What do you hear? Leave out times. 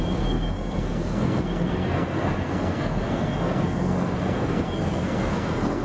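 R62A subway train on the 1 line rolling into the South Ferry loop station, with a heavy steady rumble of wheels on rail. A high wheel squeal comes and goes over the first two-thirds or so, from the wheels grinding through the loop's tight curve.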